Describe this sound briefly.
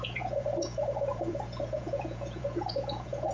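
Continuous bubbling and trickling of aquarium water, with scattered small drips, over a steady low hum from the tank's pump.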